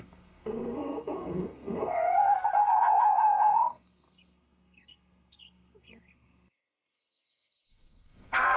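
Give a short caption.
A series of animal calls.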